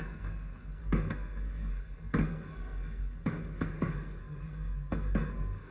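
Distant fireworks going off: about eight sharp bangs at uneven intervals, some in quick pairs, each with a short echo, over a steady low rumble.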